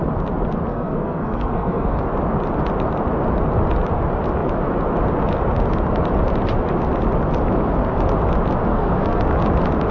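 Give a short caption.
Strong wind buffeting the microphone: a steady, heavy low rumble with no break.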